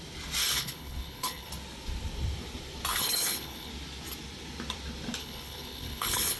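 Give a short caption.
Pots, dishes and metal utensils knocking and clinking against each other in irregular handling.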